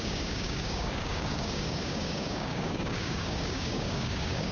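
Snowmobile running along a trail: a loud, steady engine rumble mixed with wind rushing over the microphone.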